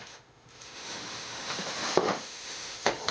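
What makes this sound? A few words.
plastic bag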